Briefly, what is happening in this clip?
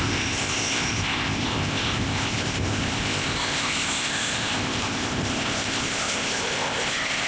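A freight train running past close by.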